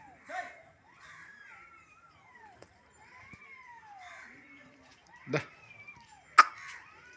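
Birds calling over and over with short calls that slide downward in pitch, and two sharp knocks near the end, the second much the louder.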